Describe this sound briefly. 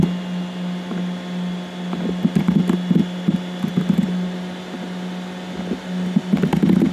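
Typing on a computer keyboard in three short bursts of rapid key clicks, over a steady low electrical hum.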